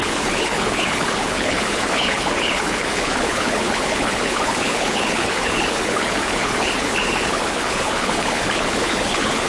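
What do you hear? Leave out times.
Steady hissing background noise, like running water.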